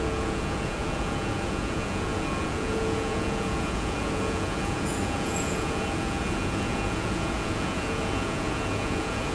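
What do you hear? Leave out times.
Woodworking machinery running in a workshop: a loud, steady drone of motors with several steady hums and whines on top.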